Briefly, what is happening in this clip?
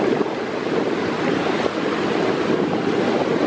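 Wind buffeting the microphone over rough, choppy river water with waves splashing: a loud, steady rushing noise with no clear engine tone.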